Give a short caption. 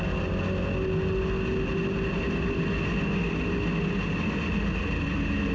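1999–2004 Ford Mustang race car's engine under hard acceleration, heard from inside the car.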